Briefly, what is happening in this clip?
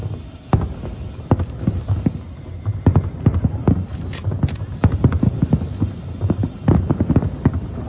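Aerial fireworks shells bursting in an irregular barrage: repeated sharp booms, each trailing off in a low rumble.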